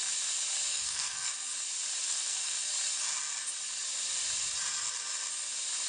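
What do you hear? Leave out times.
A woodworking tool working pallet wood, making a steady hissing noise.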